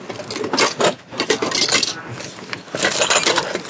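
Metal cutlery clinking and scraping against an enamel serving dish in a run of short, sharp clicks, with denser clusters about a second in and again near the end.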